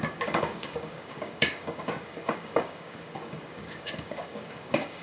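Parts of a PiBox enclosure being handled and fitted back together by hand: faint, scattered clicks and rubs, the sharpest a little under one and a half seconds in.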